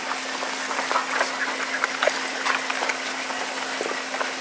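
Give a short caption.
A goat crunching and chewing apple slices: a steady stream of irregular wet crunches and clicks.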